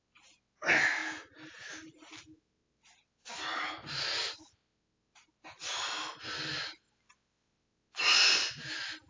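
A man breathing hard through bodyweight squats: a forceful gasping breath followed by a softer one, repeated about every two seconds in time with the reps.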